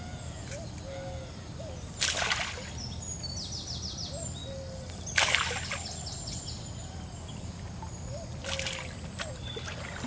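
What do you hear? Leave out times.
Pond water being scooped up and flung out, each throw a short splash.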